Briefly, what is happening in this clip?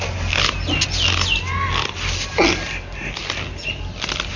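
Birds chirping in short, falling calls over a low steady hum, with cloth rustling as a kurta is pulled off over the head.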